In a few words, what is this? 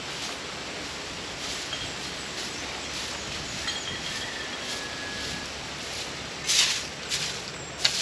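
broom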